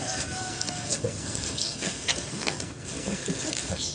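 Bubble wrap rustling and crinkling in short scattered crackles as a cardboard box is pulled out of it and handled.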